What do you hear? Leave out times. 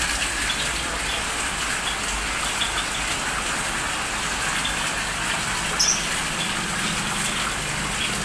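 Aviary ambience: a steady rush of water with a few faint, short bird chirps.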